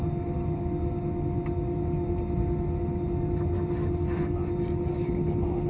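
Jet airliner taxiing, heard from inside the passenger cabin: a steady low rumble of the engines at taxi power with a constant droning tone over it.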